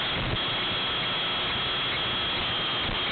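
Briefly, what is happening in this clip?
Steady hiss of an open aviation radio frequency between air traffic control transmissions.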